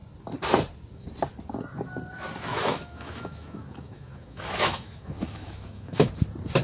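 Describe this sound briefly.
Scattered short crunches and knocks of stone and gritty mortar as a worker steps about on a freshly laid rubble-stone foundation, about a dozen irregular clicks over a faint low rumble.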